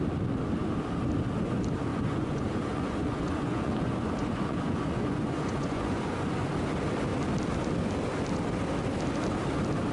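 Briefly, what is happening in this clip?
Wind rushing over the microphone and tyre noise from a Carraro Big 827 mountain bike descending a concrete road at speed, steady throughout, with occasional light clicks and rattles.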